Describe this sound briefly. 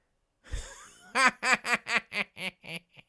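A voice laughing.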